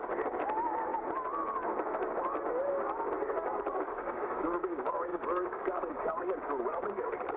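Mediumwave AM radio tuned to 1460 kHz, receiving a distant station: a voice comes through narrow and muffled, too weak to make out, with crackles of static over it.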